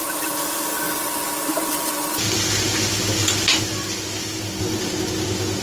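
Chicken mince cooking in a nonstick frying pan: faint sizzling and a silicone spatula stirring it, over a steady low hum. A single sharp tap about three and a half seconds in.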